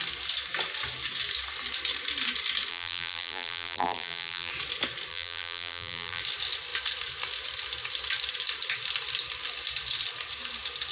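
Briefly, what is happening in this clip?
Sliced red onions frying in hot oil in an aluminium pot: a steady sizzle made of dense fine crackles, with a few louder pops.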